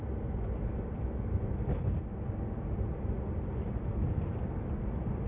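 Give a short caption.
Daihatsu Zebra Espass on the move: steady engine and road noise.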